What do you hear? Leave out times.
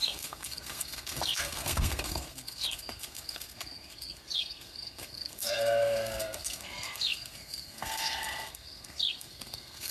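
Sheep bleating again and again.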